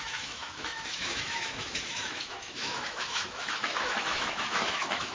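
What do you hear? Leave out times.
Shiba Inu puppies scrambling and tussling over a fabric play tunnel: a continuous rustle of the tunnel fabric mixed with many small scrabbling clicks of claws.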